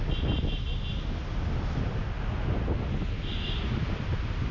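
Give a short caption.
Wind buffeting the microphone over the steady low rumble of a vehicle moving along a road.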